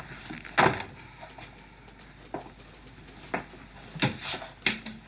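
A few separate knocks and clicks, handling noises in a small room, the loudest about half a second in and a cluster of sharper ones near the end.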